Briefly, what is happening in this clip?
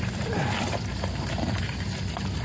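Wet nylon mesh fish trap being gathered and handled by hand: faint scattered rustling with a few light clicks over a steady low background.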